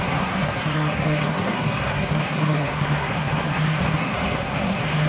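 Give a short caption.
Kubota BX compact tractor's three-cylinder diesel engine running steadily as the tractor is driven into position.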